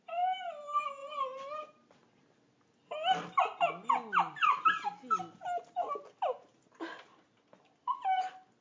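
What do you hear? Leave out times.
Schneagle (schnauzer–beagle mix) whining in long, wavering whines.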